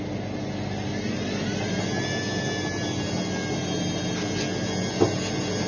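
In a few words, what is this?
washing machine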